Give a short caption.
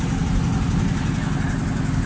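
A boat's engine running steadily, heard from on board: an even drone with a low hum, with people talking over it.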